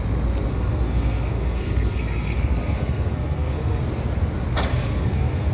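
Steady low outdoor rumble, like wind on the microphone, with a few faint bird chirps about one and a half seconds in and one brief sharp sound about four and a half seconds in.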